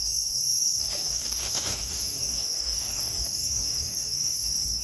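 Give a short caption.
Steady, high-pitched chorus of forest insects shrilling without a break.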